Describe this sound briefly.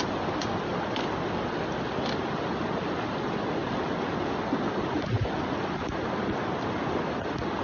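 Shallow creek running over rocks, a steady rush of water.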